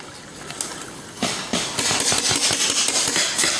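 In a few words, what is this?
paintball gun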